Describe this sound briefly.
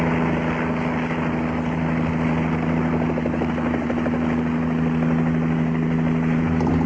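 Helicopter flying overhead: steady engine and rotor noise with a low, even hum.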